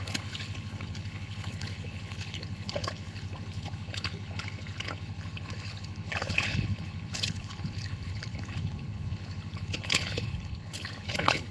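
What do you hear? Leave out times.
Wet mud and shallow water splashing and squelching as hands dig and grab catfish in a muddy pond.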